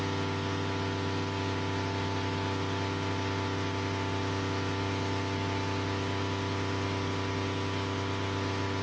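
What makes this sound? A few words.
dirt bike engine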